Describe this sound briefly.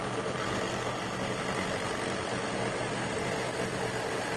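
Milling machine running with its cutter machining the edge of a 6061 aluminum plate.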